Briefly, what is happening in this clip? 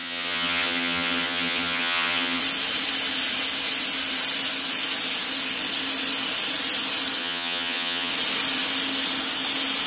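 CNC oxy-fuel cutting torch burning through steel plate: a steady hiss of the cutting jet.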